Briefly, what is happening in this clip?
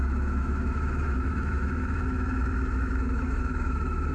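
A 2012 Yamaha 950 cruiser's V-twin engine running steadily while riding at road speed, heard close up from the crash bar with a heavy low rumble.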